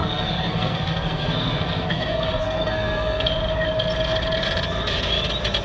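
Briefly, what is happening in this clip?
Deutz-Fahr 7250 tractor running steadily under load while ploughing, with a wavering whine over the engine's drone.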